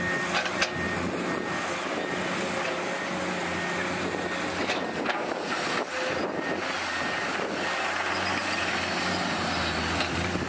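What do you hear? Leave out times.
Diesel engine of a Komatsu PC210 hydraulic excavator running steadily under load as it digs sand, with scattered clanks and knocks from the bucket and arm.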